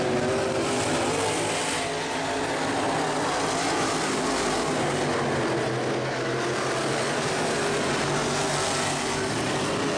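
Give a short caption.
Several race car engines running at racing speed around the oval, loud and continuous, swelling and fading as cars pass.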